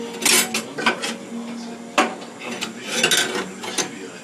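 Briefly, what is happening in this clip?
Irregular knocks and clatters of a plastic mini-fridge door being handled.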